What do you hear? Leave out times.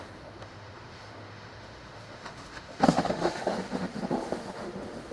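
Dense-pack cellulose insulation blowing through a hose into a wall cavity: a steady low rush.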